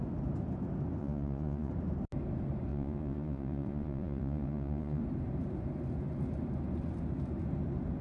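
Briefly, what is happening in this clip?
Steady airliner cabin noise in flight: a constant, loud drone of jet engines and rushing air, heaviest in the low range.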